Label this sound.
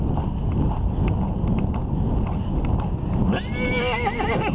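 horse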